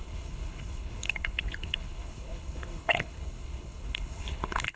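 Muffled underwater sound picked up by a submerged camera: a steady low rumble of water with scattered sharp clicks and ticks, a louder knock about three seconds in, and a sudden drop in level near the end.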